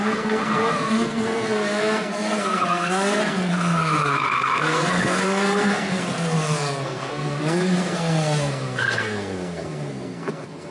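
Small hatchback's engine revving up and falling back again and again as it is driven hard through tight turns, with tyres squealing on the tarmac in the middle of the run.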